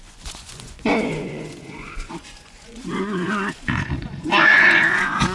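Tasmanian devil joeys calling harshly in a few short bouts, the loudest about four and a half seconds in.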